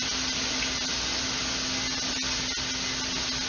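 Breaded shrimp frying in hot oil: a steady sizzle with scattered sharp pops, over a faint low steady hum.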